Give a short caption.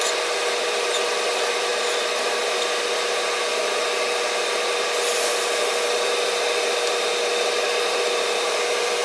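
A steady whirring hiss with a constant hum, like a running fan, unchanged throughout.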